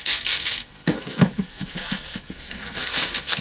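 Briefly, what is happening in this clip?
Paper towel rubbing and crinkling in gloved hands as a power tool's cord is wiped clean, in a run of short scrubbing strokes, with a few knocks on the wooden workbench.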